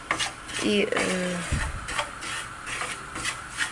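A spoon stirring and scraping semolina that is toasting in margarine in a non-stick frying pan, in uneven strokes. This is the stage where the semolina is browned to golden before the sugar syrup goes in.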